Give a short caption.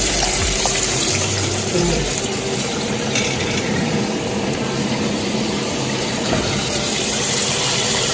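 Breaded chicken pieces deep-frying in a pot of hot oil, a steady sizzle.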